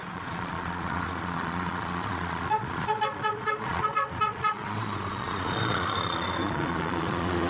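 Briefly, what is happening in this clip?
Heavy trucks running on a dirt road.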